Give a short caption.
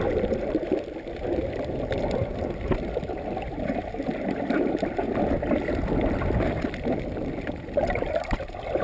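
Muffled underwater water movement and gurgling from a swimmer moving through the water, heard with the microphone below the surface.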